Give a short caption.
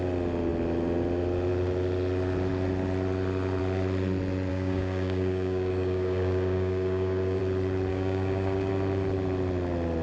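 Paramotor engine and propeller running steadily in flight.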